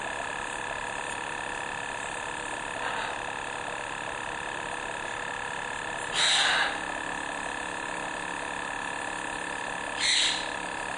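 Luminess airbrush makeup compressor running with a steady, even hum as air sprays from the wand, with two short breathy sounds about six and a half and ten and a half seconds in.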